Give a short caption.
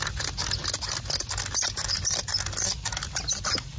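Ratchet strap being cranked, its ratchet clicking in rapid, uneven runs as it tensions woven-wire fence tight.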